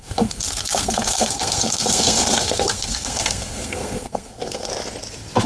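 Potting compost being handled and pressed around a chilli seedling in a small plastic pot: a run of soft crackling and rustling that fades out about four seconds in, with a single tap near the end.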